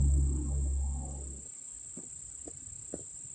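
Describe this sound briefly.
Insects chirring in an unbroken high drone.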